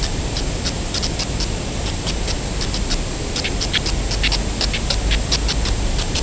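Light, irregular ticks and taps of fingers placing and sliding small pieces of paper on a hard board, about four a second, over a low steady hum.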